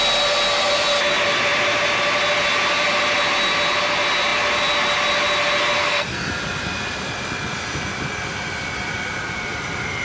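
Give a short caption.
Steady jet turbine whine around a parked Lockheed C-5A Galaxy: a loud rush of air with several high, unchanging whistling tones.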